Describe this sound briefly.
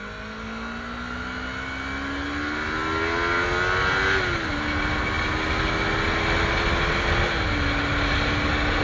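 Sport motorcycle engine heard from the rider's seat.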